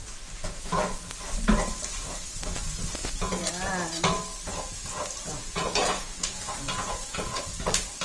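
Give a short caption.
Chopped onion and garlic sizzling as they are sautéed in a pot, with a wooden spatula scraping and knocking against the pot in short strokes as they are stirred.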